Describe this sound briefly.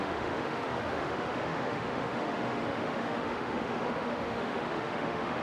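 Machinery running steadily on a demolition site: an even rushing noise with a low hum beneath it.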